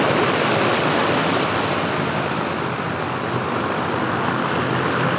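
Steady rushing noise of the HY4 hydrogen fuel-cell electric aircraft's spinning propellers as it taxis, with a faint low hum beneath.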